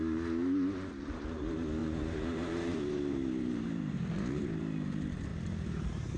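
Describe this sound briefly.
Motocross bike engine under hard riding, revving up and dropping off again and again as its pitch climbs and falls with throttle and gear changes.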